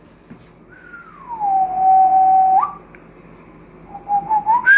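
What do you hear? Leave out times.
Yorkshire Terrier puppies whining.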